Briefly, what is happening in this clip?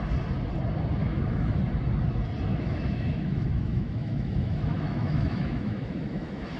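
Boeing 787 with Rolls-Royce Trent 1000 turbofans running at taxi power as the jet taxis close by.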